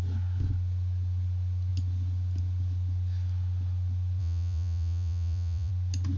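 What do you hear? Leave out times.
Steady low electrical hum, with scattered faint clicks of a computer pointing device as lines are drawn on a diagram.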